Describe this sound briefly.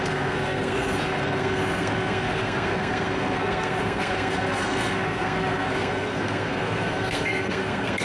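Steady hum of a small dining room.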